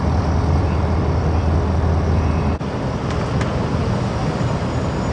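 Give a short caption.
Road traffic noise: the steady hum of cars and trucks in heavy traffic.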